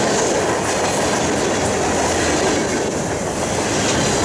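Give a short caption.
Freight cars rolling past close by: a steady rumble of steel wheels, with clickety-clack over the rail joints.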